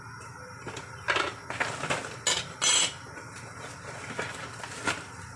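Metal cookware and utensils clinking and clattering in a string of sharp knocks, the loudest about three seconds in.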